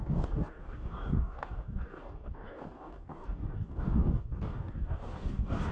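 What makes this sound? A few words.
wind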